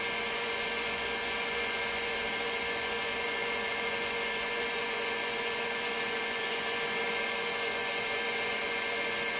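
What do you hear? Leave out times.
Boeing 737 vertical gyroscope's rotor spinning at full speed under power, a steady whine made of several held tones.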